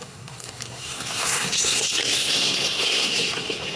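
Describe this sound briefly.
Long-tailed macaques squealing.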